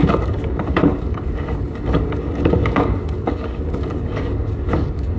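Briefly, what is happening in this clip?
A few light metal clicks and knocks from steel floor jack parts being handled and fitted together.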